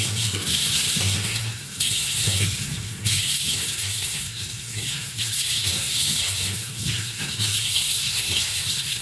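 Water from a tap running and splashing in a sink as someone washes at it. It comes in spells of a second or two with short breaks between them.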